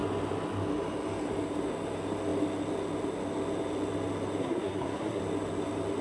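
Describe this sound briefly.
Ailipu ALP-12 induction cooktop running under a stainless steel kettle of water: a steady hum of its cooling fan and coil with several fixed tones.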